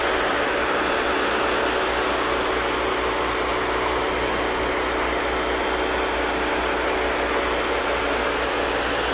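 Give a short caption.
Rock & Rocker 3000 PSI electric pressure washer running steadily, a dense hiss of the water jet over a steady motor-and-pump hum. The pump on this heavily used unit seems to be going out, so it gives less pressure and cleans slower.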